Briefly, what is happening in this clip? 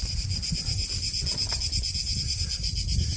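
A low, uneven rumble of wind and handling noise on the microphone, under a steady, high-pitched chirring of insects.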